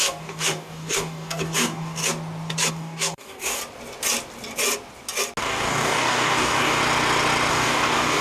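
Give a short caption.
Portable bandsaw sawmill's gas engine running steadily.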